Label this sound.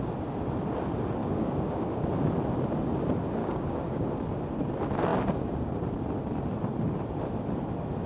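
wind noise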